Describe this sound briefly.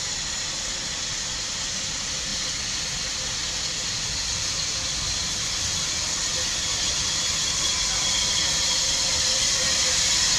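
Bulleid West Country class steam locomotive 34092 City of Wells coming alongside the platform with steam hissing. The hiss grows steadily louder.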